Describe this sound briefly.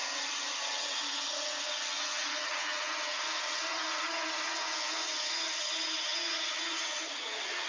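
Naturally aspirated pulling tractor's engine at full throttle under load, dragging the weight sled. It holds a steady high pitch with a slight waver.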